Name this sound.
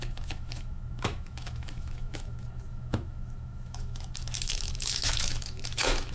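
card pack wrapper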